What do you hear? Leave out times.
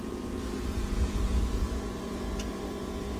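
Top-freezer refrigerator running.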